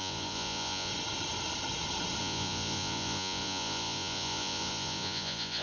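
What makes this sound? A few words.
model steam locomotive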